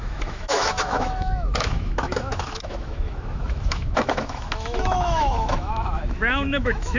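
Skateboard wheels rolling on concrete, with several sharp clacks and knocks of boards hitting the ground. Voices shout and call out, most of them in the second half.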